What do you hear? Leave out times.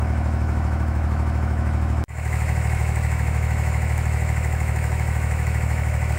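Boat engine running steadily under way, a constant low drone.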